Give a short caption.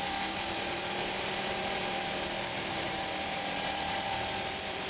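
Belt-driven, electric, collective-pitch RC helicopter flying: the steady high whine of its electric motor and drive mixed with the whir of the rotor blades, the pitch wavering up and down as it manoeuvres.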